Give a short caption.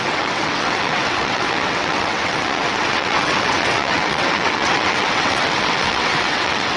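Steady hiss of heavy rain falling.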